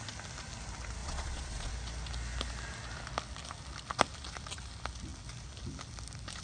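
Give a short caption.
Small wood fire crackling, with scattered sharp pops, as whole fish roast on sticks over the embers.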